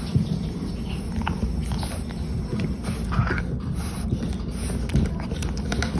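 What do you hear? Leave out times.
A dog moving about close by: scattered light clicks and knocks over a low rumble.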